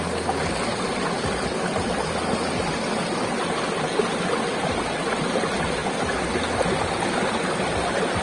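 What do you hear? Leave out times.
Shallow rocky stream running over stones and a low cascade, a steady rushing, splashing flow of water.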